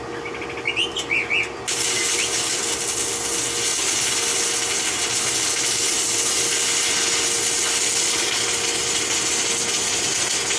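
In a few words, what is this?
arc welder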